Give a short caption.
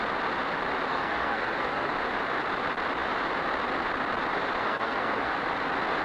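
Marlin test vehicle's rocket motor firing at full thrust after water exit: a steady, unbroken rushing noise.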